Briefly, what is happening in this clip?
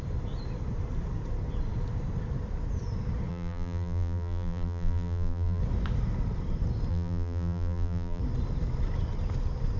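Wind and rolling noise from a moving bicycle rumbling steadily on the microphone of a bike-mounted camera on an asphalt trail.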